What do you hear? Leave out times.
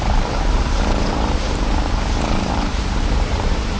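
Siberian kitten purring faintly, a low rumble that swells and eases with each breath.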